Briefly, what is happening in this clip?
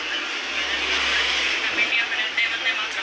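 Tea water boiling in an electric kettle, a steady bubbling hiss, as milk is poured into it from a plastic bottle.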